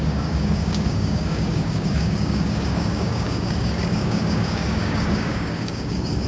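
Cicadas buzzing in a steady, finely pulsing high drone, over a low, even background rumble.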